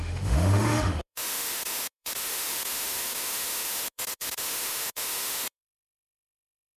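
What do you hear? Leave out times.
A superbike engine being revved, the throttle blipped again and again so the pitch rises and falls.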